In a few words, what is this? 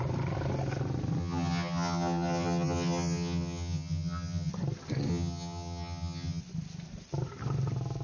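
lion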